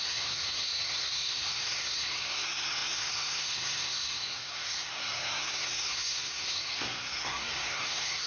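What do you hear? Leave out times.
Angle grinder working the steel of a car frame's front crossmember.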